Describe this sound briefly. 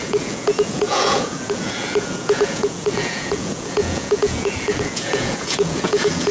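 A man breathing hard during a set of squats and push-ups.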